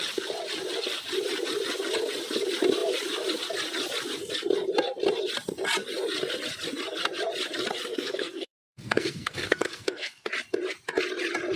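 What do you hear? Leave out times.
A hand mixing and squeezing a mashed goat-brain mixture with curry masala in a metal bowl: wet squishing and rubbing with many small clicks.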